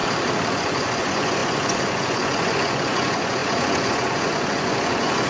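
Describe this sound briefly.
Steady noise of idling diesel coach engines, with no single sound standing out.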